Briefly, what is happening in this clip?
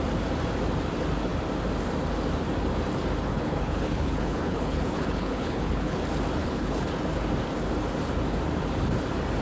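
Steady rush of wind on the microphone and moving water, with a faint low steady hum underneath.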